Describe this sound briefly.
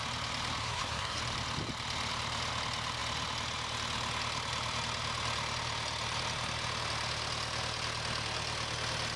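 Ferguson 35 tractor engine running steadily under load as it pulls a plough through stubble.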